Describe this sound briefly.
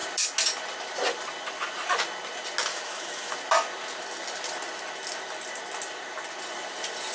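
Hand work on a motorcycle: scattered clicks, clinks and rattles of small parts and tools being handled.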